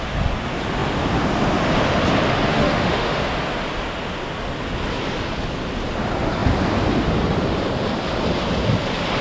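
Ocean surf washing onto the beach in two slow swells with an easing between them, and wind buffeting the microphone.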